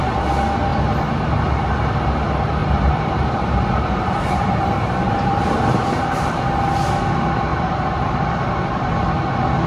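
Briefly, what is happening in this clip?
Kone MiniSpace service lift car travelling, heard from inside the cab: a steady low rumble with a constant hum of several steady tones.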